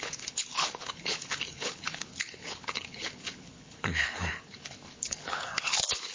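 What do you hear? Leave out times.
Close-miked biting and chewing of crunchy ridged potato chips: dense, crackling crunches.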